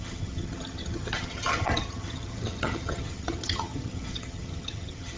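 Mouth sounds of eating kolak: soft chewing and wet smacks on pieces of banana, sweet potato and sugar palm fruit in coconut milk, with a few sharp clicks scattered through, the sharpest a little over one and a half seconds in.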